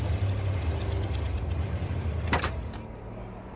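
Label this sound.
car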